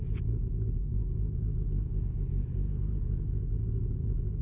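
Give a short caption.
Car engine and PGS R154 dog-box gearbox heard from inside the cabin.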